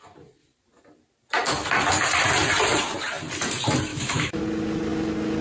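A cat falling into a bathtub of water, splashing and scrambling for about three seconds after a near-silent start. About four and a half seconds in, it gives way to a steady drone.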